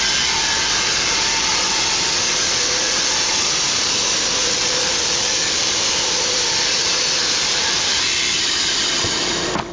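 Wood-Mizer LT15 band sawmill running through a cut, its sound sped up eightfold so that it comes out as a steady, even rushing hiss. It stops abruptly near the end as the cut finishes.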